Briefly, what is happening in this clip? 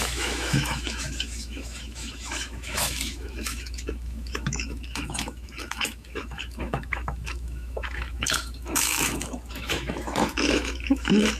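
A person chewing and biting crunchy food close to the microphone, with irregular crisp crunches and wet mouth sounds.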